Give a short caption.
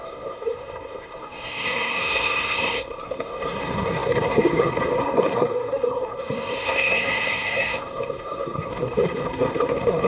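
Scuba diver breathing underwater through a regulator.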